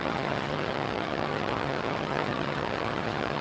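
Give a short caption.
Steady, even rushing of a river's flowing water, with a few faint clicks.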